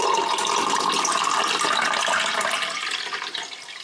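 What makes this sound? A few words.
water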